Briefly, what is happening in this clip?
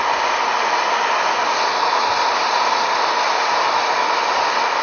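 Hot-air coffee roaster running: its fan blows a steady whir with a hum through the chamber, tumbling the beans. The beans are shedding their chaff.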